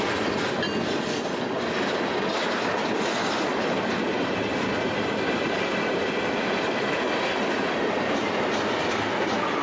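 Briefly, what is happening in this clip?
Freight train tank cars rolling past close by: a steady rumble of steel wheels on the rails, with the clickety-clack of wheels passing over rail joints.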